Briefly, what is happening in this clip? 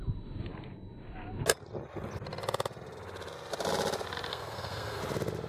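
A kick scooter's wheels and deck hitting the concrete coping and surface of a skate bowl.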